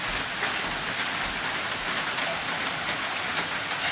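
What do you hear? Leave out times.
Steady, dense hiss and patter of water, starting suddenly a moment in.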